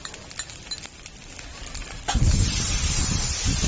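Onion-and-spice masala frying quietly in oil in an aluminium wok, with a few light spatula clicks. A little over two seconds in, water hits the hot masala and it sizzles loudly with a steady hiss.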